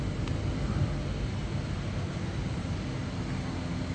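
Steady low rumble of background machine or room noise, with a faint click about half a second in.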